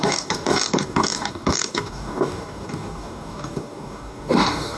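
Quick, irregular ratcheting clicks, about a dozen in the first two seconds, as a screw is tightened into a plastic fish finder mount, with care not to crack the plastic. One more click follows, then a short rustle near the end.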